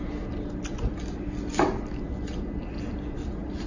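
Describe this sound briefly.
Chef's knife slicing through a lime on a paper towel over a stone countertop: soft, faint cutting and tapping.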